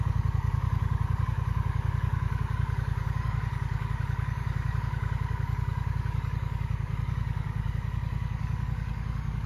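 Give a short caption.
2021 Honda Rebel 1100 DCT's 1,084 cc parallel-twin engine idling steadily.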